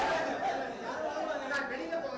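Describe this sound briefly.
Many people talking at once in a crowded room.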